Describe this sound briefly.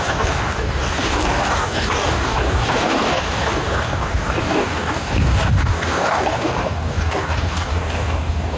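Wind buffeting the microphone, with small waves lapping at the lakeshore.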